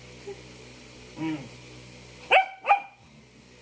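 Dog barking twice in quick succession, two sharp loud barks about two seconds in, after a softer short sound. The dog is demanding food from the person it is standing over.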